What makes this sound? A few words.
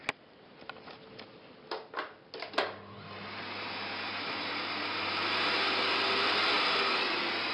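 vacuum cleaner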